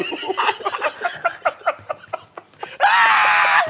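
Men laughing hysterically in quick short bursts. About three seconds in, one breaks into a loud, long, high-pitched scream of laughter.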